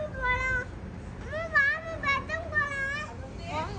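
A child's high-pitched voice making a string of short rising-and-falling calls without clear words.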